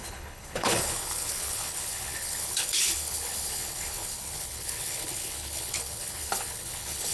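Ghee-greased paratha sizzling steadily on a hot iron tawa, with a sharp tap about half a second in and a louder brief scrape about two and a half seconds in as the paratha is turned over with a spatula. A couple of small ticks follow near the end.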